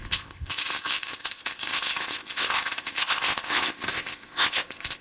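Foil wrapper of a 2022 Panini Mosaic Baseball hobby pack crinkling and tearing as it is ripped open by hand, a dense irregular crackle that stops near the end.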